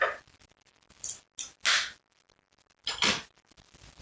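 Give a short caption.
K'nex plastic rods and connectors clicking as they are handled and snapped together: about six short, separate clicks.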